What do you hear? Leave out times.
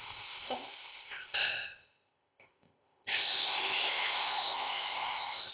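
Corded electric drill with its bit grinding into a wooden slide rail, cutting recesses around the screw holes so the screw heads sit flush.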